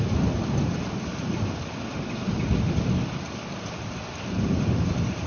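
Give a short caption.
Steady rain falling on corrugated roof sheeting, an even hiss.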